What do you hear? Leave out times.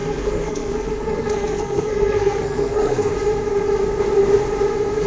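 Bangkok BTS Skytrain car running along the elevated line, heard from inside the car: a steady electric hum over the rumble of wheels on track.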